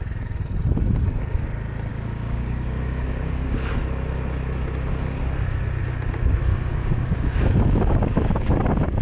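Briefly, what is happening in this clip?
Motorcycle engine running steadily while the bike is ridden along, with a low hum.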